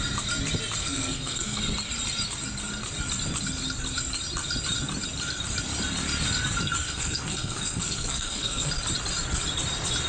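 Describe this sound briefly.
Horse's hooves clip-clopping on the road as it pulls a carriage at a steady pace, over steady background noise.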